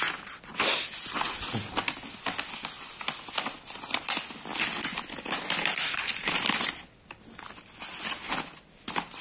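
Sheets of paper rustling and crinkling as they are handled and turned over, with a run of sharp crackles about halfway through.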